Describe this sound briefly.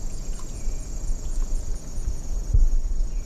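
Steady high-pitched chorus of insects chirring in the marsh, over a low rumble with a few dull thumps.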